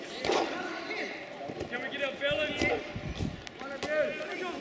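Distant shouts and calls of players and spectators at an outdoor football match, with a few sharp thuds of the ball being kicked, the loudest near the start and about two and a half seconds in.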